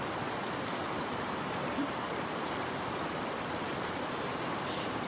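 Shallow creek water running steadily over a rocky riffle.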